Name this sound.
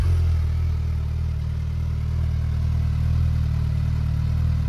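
motorcycle engine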